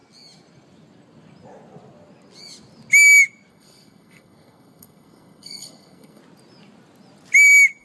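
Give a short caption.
A parrot calling loudly and repeatedly.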